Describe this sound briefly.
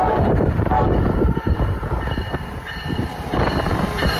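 An Amtrak passenger train led by a Siemens ACS-64 electric locomotive passes close by at speed. The wheels clatter over the rails under a loud rush of noise.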